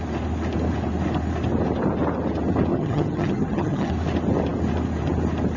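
Rice combine harvester's engine and unloading auger running steadily as paddy pours from the spout into a truck: a constant low hum under a dense mechanical rumble.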